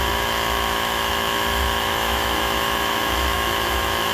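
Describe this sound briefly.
Mini electric air compressor running steadily as it pumps up a tyre: a constant motor-and-piston hum with an uneven low throb.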